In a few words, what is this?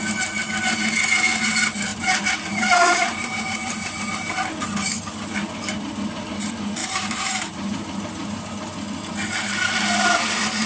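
bandsaw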